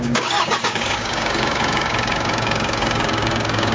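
A motor vehicle engine starting, with a few quick sweeping whirs in the first second, then running steadily at an even idle.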